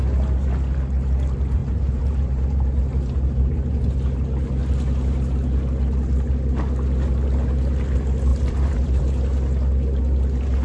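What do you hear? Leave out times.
Small bay waves lapping and splashing irregularly against the shore, over a steady low hum.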